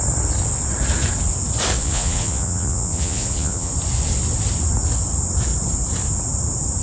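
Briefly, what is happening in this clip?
Steady high-pitched insect chorus, with faint scattered rustles and scratches of chickens foraging in dry leaf litter.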